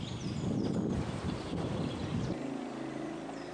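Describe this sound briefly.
Wild birds chirping and singing faintly over outdoor background noise.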